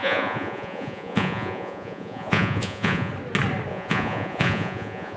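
A basketball bounced on a hardwood gym floor, about six bounces roughly half a second apart starting about a second in, each echoing in the gym: a player dribbling at the free-throw line.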